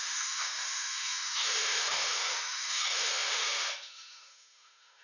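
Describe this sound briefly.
Bathroom sink tap running with water splashing as a clay face mask is rinsed off.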